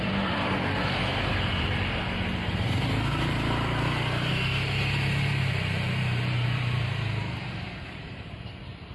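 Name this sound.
vehicle engine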